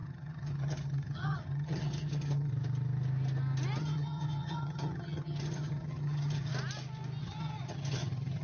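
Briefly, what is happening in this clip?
ATV engine running steadily as it tows a small trailer of passengers, a constant low drone.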